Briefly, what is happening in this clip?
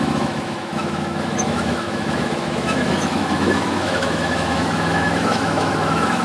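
Can-Am Maverick side-by-side's engine running while driving a rocky dirt trail.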